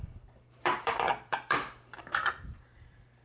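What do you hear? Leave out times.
Kitchen knife and wooden cutting board knocking and scraping as diced vegetables are pushed off the board into a bowl. There are a few separate knocks.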